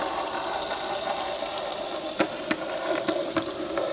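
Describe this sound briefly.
Brand-new Bachmann 009 Mainline Hunslet model locomotive running light engine on DC while being run in: a steady whirr from its small electric motor and gears, with a few sharp clicks. The level swells and eases a little over time.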